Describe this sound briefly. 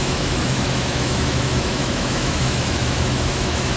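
Paint spray gun hissing with compressed air as a candy coat is sprayed onto a body panel, over the continuous low rush of the spray booth's ventilation fans.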